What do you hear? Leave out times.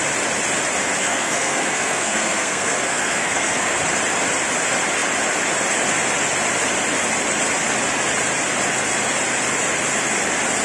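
Heavy rain pouring steadily onto a flooded paved road, a dense even hiss.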